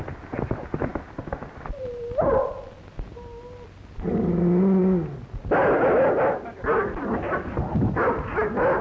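A dog barking and snarling as it attacks and grapples with a man, with a few short pitched cries midway. The snarling turns dense and loud over the last four seconds.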